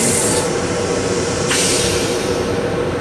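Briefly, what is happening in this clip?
Steady hum inside an M7 commuter railcar's restroom, broken by three spells of hissing, with a sharp knock just before the last one.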